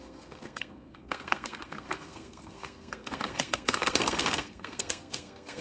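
A plastic bag of shredded cheese crinkling and rustling as it is shaken out, with scattered light clicks. The rustling is loudest about three and a half seconds in.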